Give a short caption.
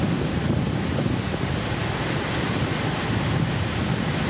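Floodwater pouring over the full width of a concrete dam's spillway in a heavy, steady rush, mixed with wind rumbling on the microphone.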